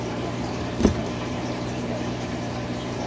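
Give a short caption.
Steady flow of water from an indoor pool pond's filter return, running over a low pump hum.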